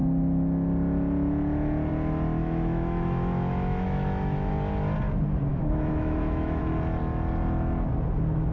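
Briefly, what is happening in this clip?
Ford Coyote V8 of a Factory Five Type 65 Daytona Coupe at speed on track, heard on board.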